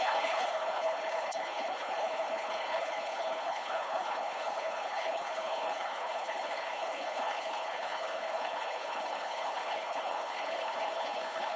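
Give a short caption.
Electric air pump switched on and running steadily, blowing air into a vinyl beach ball.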